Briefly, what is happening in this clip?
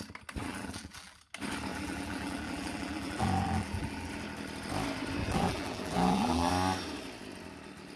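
Tanaka 24cc two-stroke leaf blower engine being pull-started after sitting unused a while.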